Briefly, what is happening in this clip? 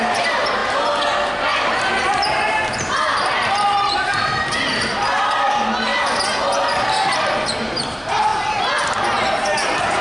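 A basketball being dribbled on a hardwood gym floor during live play, with voices calling out and chatter filling the large gymnasium.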